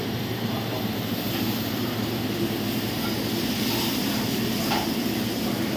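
Steady hum and drone of running machinery in an equipment room (refrigeration units and pumps), with a low drone and a higher buzzing tone, and a couple of faint clicks near the end.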